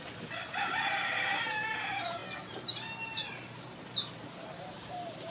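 A rooster crowing once, a call of about two seconds with a falling end, followed by a run of short, high chirps from smaller birds.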